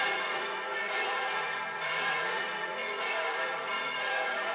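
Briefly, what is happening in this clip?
Full peal of four 1953 Rincker bronze church bells, tuned e', g', a' and c'', swinging together on straight headstocks. Their clapper strikes overlap into loud, continuous ringing, heard close up in the bell chamber.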